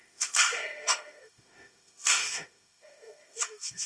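Chef's knife chopping an onion on a cutting board: a few sharp, irregular knocks of the blade striking the board, two close together about half a second in, one a little after two seconds, and a few lighter ones near the end.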